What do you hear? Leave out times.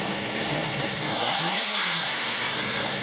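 Homelite Pro 4620C 46cc two-stroke chainsaw engine idling.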